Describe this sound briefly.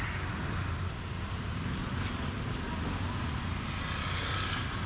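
Street traffic noise at a roadside, a steady low rumble of motorbikes and cars going past, with faint voices under it.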